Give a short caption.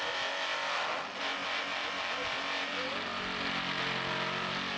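Electric motor driving a rotary brush wheel on a long shaft, scrubbing along the surface of a debarked log: a steady motor hum under a loud abrasive hiss.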